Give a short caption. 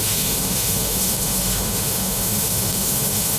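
Seafood sizzling and frying on a teppanyaki iron griddle as the chef turns it.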